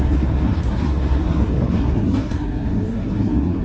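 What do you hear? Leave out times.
Scania K230UB single-decker city bus under way, heard from inside the cabin: its rear-mounted nine-litre five-cylinder diesel engine and drivetrain running steadily with road noise, faint whining tones coming and going, and occasional light rattles.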